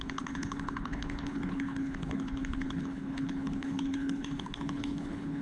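A worn Mazda Miata timing belt tensioner pulley rattled by hand gives light, rapid clicking from the play in its bearing. This bearing wear is the cause of a clunking rattle from under the timing covers. The clicks come thick and fast for the first couple of seconds, then thin out.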